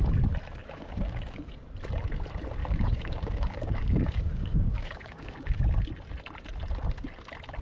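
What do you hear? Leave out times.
Water trickling and pouring from a small roadside spring, unevenly, with a few brief lulls.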